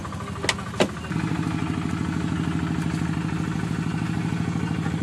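A small engine running steadily with a rapid, even beat, getting louder and a little higher about a second in. Two sharp clicks come just before that.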